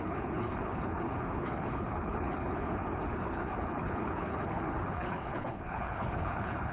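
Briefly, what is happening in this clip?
Osaka Metro 30000 series subway car running at speed through the tunnel, heard from inside the car: a steady roar of wheels on rail with a faint steady whine. A few sharp clicks of wheels over rail joints come through.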